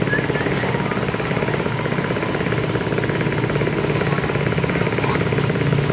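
A motor running steadily, with a fast, even pulsing beat.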